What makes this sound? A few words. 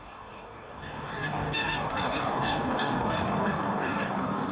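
goose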